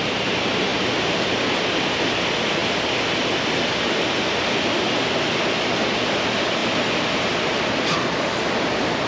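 Cattle soaker sprinklers spraying water over cows at a dairy barn's feed rail, a steady hiss of spray that wets the cows for evaporative cooling in hot weather.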